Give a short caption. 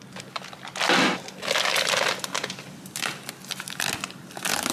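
Plastic bag of frozen berries crinkling as it is handled and tipped out.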